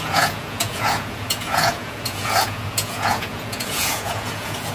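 Metal spatula scraping around a metal kadhai while stirring a thick masala paste as it fries, in repeated strokes about two a second.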